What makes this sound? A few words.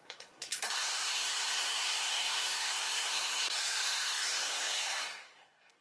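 electric motor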